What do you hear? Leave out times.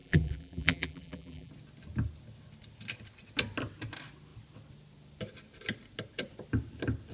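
Screws being undone from a car's electric window regulator motor with a hand screwdriver: scattered, irregular metallic clicks and ticks as the tool and metal parts are handled.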